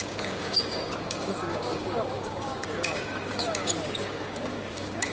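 A fencer's short shout right at the start, then scattered sharp clicks and knocks of footwork and gear on the fencing piste, with a couple of brief high beeps, over a steady murmur of voices in the hall.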